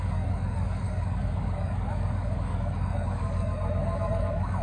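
Fire engines running on scene with a steady low rumble; near the end a fire-engine siren starts a fast rising-and-falling yelp.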